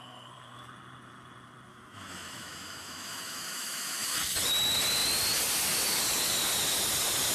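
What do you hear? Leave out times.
Homemade ethanol and gaseous-oxygen rocket engine on a test stand.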